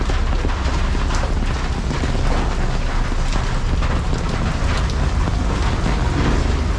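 Steady rain falling and pattering on surfaces, with a deep rumble underneath.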